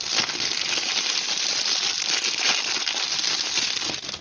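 Thin clear plastic wrapper crinkling continuously as a squishy toy is worked out of it and the bag is crumpled in the hands. The crinkling stops shortly before the end.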